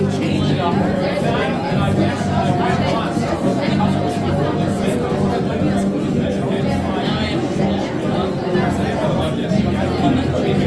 berlin - neuodessa
neuodessa, bar, talk